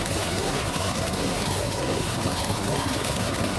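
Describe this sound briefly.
Rain on a car's roof and windshield and tyres hissing on a wet freeway, heard inside the moving car over a steady low road and engine drone.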